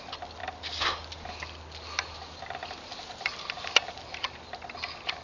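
Cherry tree leaves and twigs rustling, with irregular small clicks and snaps as cherries are picked by hand; one sharper snap about three and a half seconds in.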